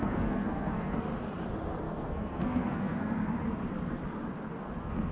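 An engine running steadily, a low hum over wide rushing noise.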